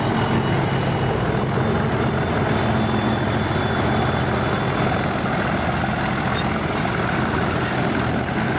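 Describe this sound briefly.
Several diesel locomotives, led by an English Electric Class 37, thrash at full power as they haul a train away and past. The heavy engine noise grows louder.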